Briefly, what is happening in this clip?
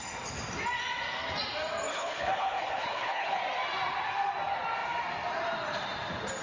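A basketball bouncing on a hardwood gym floor during play, with indistinct shouts from players and spectators echoing through the large gym.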